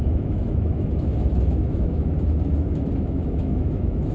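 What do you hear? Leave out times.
A London bus in motion, heard from on board: a steady low rumble of engine and road noise that holds even throughout.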